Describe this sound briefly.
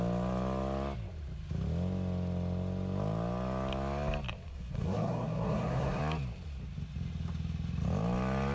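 Arctic Cat Wildcat Sport UTV's engine revving hard and falling back, again and again, as its tyres churn in deep mud trying to drive out of the hole.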